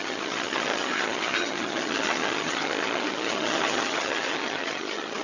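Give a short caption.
Double-stack intermodal well cars of a freight train rolling past: a steady loud rumble and clatter of steel wheels on the rails.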